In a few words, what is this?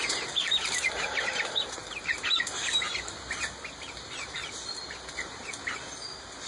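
chicken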